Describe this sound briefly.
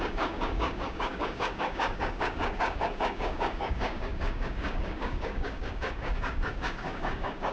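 Two steam locomotives, NSW 30 class 3016 and 36 class 3642, double-heading a train up the grade, heard from the carriages behind as a fast, steady run of exhaust beats over the rumble and clatter of the carriage wheels on the rails.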